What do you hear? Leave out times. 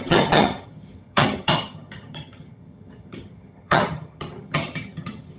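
Glass food containers and their lids knocking and clinking against each other and the kitchen countertop as they are handled and set down, in irregular clusters of sharp knocks.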